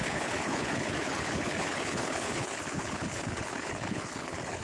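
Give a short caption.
Steady rain falling on a pond and the wet grass of its bank.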